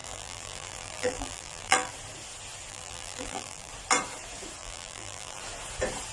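Diced chicken breast sizzling and bubbling in a little water in a pan, cooked without oil. A spatula scrapes and knocks against the pan four times as the pieces are stirred.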